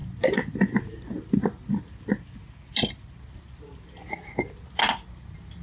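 A spoon clicking and scraping against plastic and glass seasoning jars, with jar lids knocking. There is a run of quick light clicks in the first couple of seconds, then two sharper knocks about two seconds apart.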